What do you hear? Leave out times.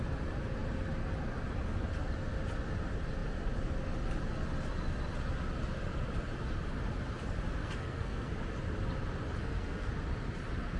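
Road traffic noise.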